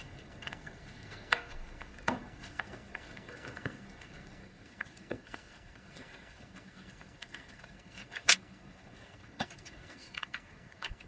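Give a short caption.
Small wooden box parts being handled on a workbench: scattered light knocks, clicks and taps of wood on wood, over a low steady background.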